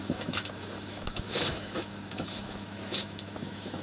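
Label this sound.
book pages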